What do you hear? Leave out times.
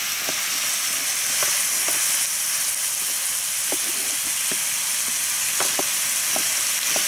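Onion and carrot sizzling in a frying pan on a camping gas stove.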